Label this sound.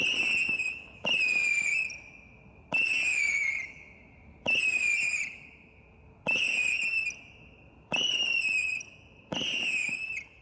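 firework barrage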